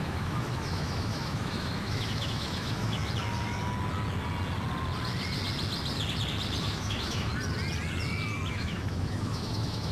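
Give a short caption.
Birds chirping and calling, with short rising and falling chirps scattered through, over a loud, steady hiss-like noise.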